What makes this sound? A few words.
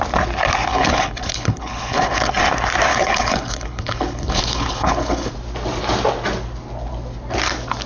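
pack wrapper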